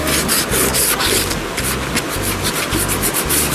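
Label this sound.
leaves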